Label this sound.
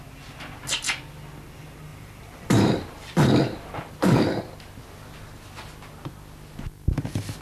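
bang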